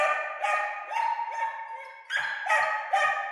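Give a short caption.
A dog whining and yipping in high-pitched, repeated cries. They come in three bouts.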